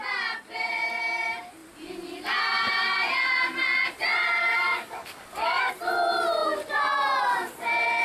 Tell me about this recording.
…all get up for the anthems… first the Zimbabwe national anthem… then, what I gather, might be a special anthem of the BaTonga… …we are witnessing an award ceremony at Damba Primary School, a village in the bushland near Manjolo… the village and guest are gathered under the largest tree in the school ground…